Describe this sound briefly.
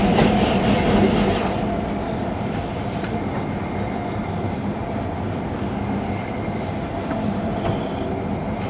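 E5 series Shinkansen heard from inside a passenger car.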